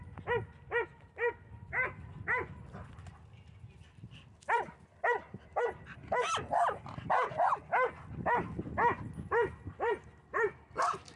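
Dog barking repeatedly at a kite. It barks about twice a second, stops for a couple of seconds about two and a half seconds in, then barks faster and more busily to the end, over a low steady rumble.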